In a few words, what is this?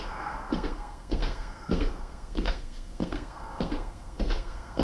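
footsteps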